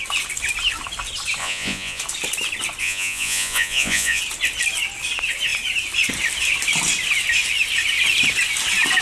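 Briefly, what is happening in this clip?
Chickens clucking over a dense, steady high chirping.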